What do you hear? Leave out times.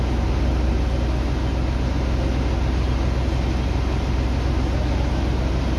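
Heavy engine of a sand-unloading dredger pump running steadily with a deep, constant hum, under the rushing hiss of a high-pressure water jet washing sand into slurry.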